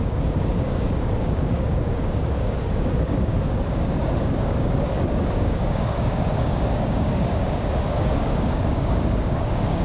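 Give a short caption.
Car driving along: steady road and wind noise.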